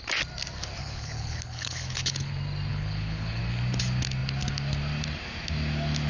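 Citroën 2CV's air-cooled flat-twin engine approaching with a heavy load of twelve people aboard, getting steadily louder and rising in pitch as it accelerates. The note breaks off briefly about five seconds in, then picks up again higher.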